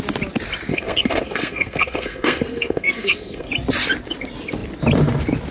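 A flock of white chickens clucking softly and giving many short high peeps as they feed, with scattered clicks and one sharp click about two and a half seconds in.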